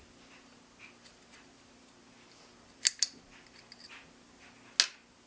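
Small clicks and taps of a light 3D-printed plastic drone body and its wires being handled and fitted by hand, with a sharp double click about three seconds in and another sharp click about two seconds later, over a faint steady hum.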